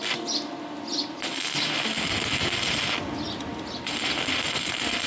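Stick-welding arc crackling in two bursts of about one and a half seconds each, after a brief crack as the electrode strikes, while a small steel plate is tack-welded to a nut.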